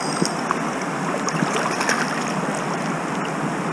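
Steady rush of a flowing creek's riffled current, with a few faint ticks scattered through it.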